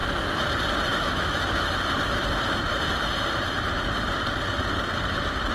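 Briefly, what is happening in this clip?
Steady wind rush and engine noise from a 2013 Triumph Rocket 3 Touring, a 2.3-litre inline-triple cruiser, running at road speed, picked up by a camera mounted on the bike.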